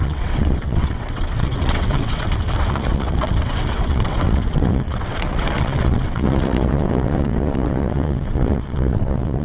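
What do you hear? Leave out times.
Wind buffeting the GoPro Hero 3 Black's microphone as a Bergamont BigAir 6.1 downhill mountain bike runs fast over a dirt trail, with frequent rattling knocks from the bike over rough ground.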